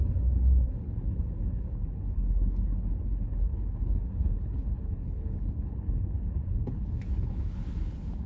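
Steady low road and engine rumble inside a moving car's cabin, with a broader hiss joining about seven seconds in.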